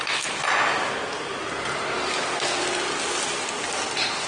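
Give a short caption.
Spiked epoxy shoes clicking on a wet epoxy floor as a worker steps about: irregular sharp clicks, each with a short ring, coming in runs with a few pauses.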